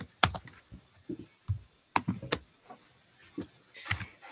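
Typing on a computer keyboard: a string of faint, irregular key clicks.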